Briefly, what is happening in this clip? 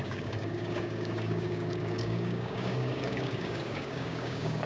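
Yamaha 8 hp tiller outboard motor running steadily on a small aluminium dinghy.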